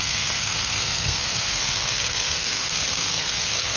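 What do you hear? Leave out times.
Bacon-wrapped sandwiches sizzling steadily on a Blackstone flat-top griddle, the bacon frying in butter.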